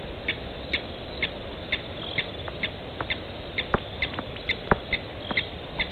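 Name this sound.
animal call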